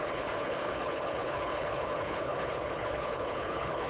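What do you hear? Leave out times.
MTH model freight train's cars rolling steadily along the track, a continuous even rolling hiss with a faint steady whine.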